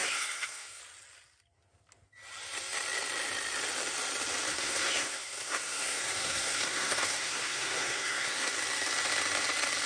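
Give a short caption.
Worx WG324E 20 V cordless pruning chainsaw running, its electric motor and chain cutting into a tree stump.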